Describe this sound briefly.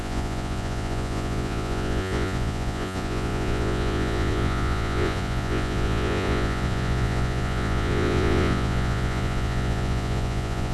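Small motorcycle engine running while riding slowly.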